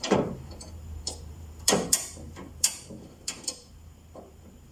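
Irregular metal clicks and light taps as small parts are fitted and lined up at a treadle sewing machine stand's connecting-rod joint: about eight sharp ticks, unevenly spaced.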